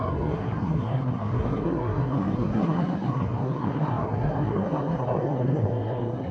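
Steady engine noise from a fixed-wing aircraft on the airfield, with faint steady high whine tones over it, mixed with wind rumbling on the microphone.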